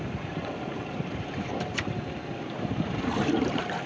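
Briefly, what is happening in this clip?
Wind on the microphone and water against a small boat's hull, with irregular knocks and thumps as a landing net holding a big permit is hauled over the gunwale and the fish is handled on the deck.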